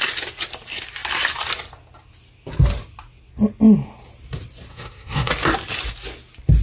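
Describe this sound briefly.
Dry, papery onion skin being peeled and torn off by hand, crackling in two stretches.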